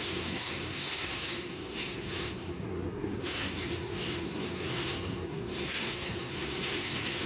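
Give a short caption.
Steady mechanical hum under a fluctuating noisy wash of kitchen activity.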